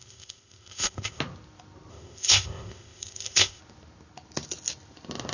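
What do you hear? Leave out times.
Adhesive tape being handled on a battery.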